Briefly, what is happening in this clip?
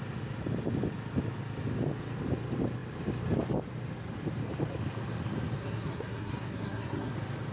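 Small motorcycle engine running at a steady cruising speed, with irregular low rumbling buffets of wind and road on the microphone.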